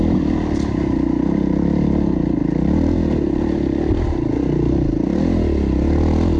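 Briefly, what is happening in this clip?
Yamaha WR450F's single-cylinder four-stroke engine working under load up a steep rocky hill, its revs rising and dipping with the throttle, with clatter from the bike over the rough ground.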